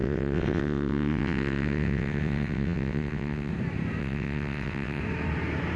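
A motor vehicle engine running, off camera. It grows louder to a peak about half a second in, then eases back and runs on at a steady level.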